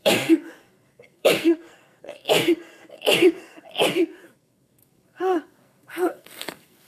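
A fit of wet, congested human sneezes: five loud ones in quick succession, about a second apart, then two softer, shorter ones near the end. The sneezing comes from a head cold with heavy congestion on top of a pollen allergy.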